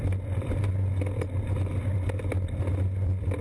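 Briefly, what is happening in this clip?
Steady low rumble of wind and road vibration on a seat-post-mounted GoPro Hero 2 in its housing as the bicycle rolls along a paved path.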